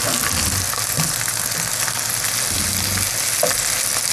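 Butter sizzling in a hot skillet as skewers of rice cake and mozzarella cheese fry, a steady crackling hiss. A few light knocks come as the skewers are turned over in the pan.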